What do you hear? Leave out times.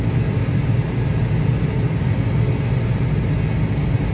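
John Deere CP690 cotton picker running steadily while picking cotton: a constant heavy engine rumble with no change in speed.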